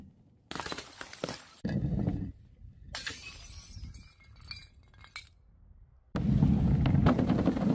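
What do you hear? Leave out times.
Bottles and other powder-filled objects dropped from height smashing onto paving stones and a metal grate: a string of about eight separate crashes with sharp breaking and glass-like clinking, split by brief gaps.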